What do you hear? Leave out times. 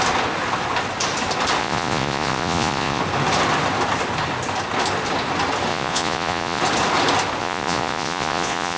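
Steady rain falling on tree foliage: an even hiss with scattered sharper drop hits.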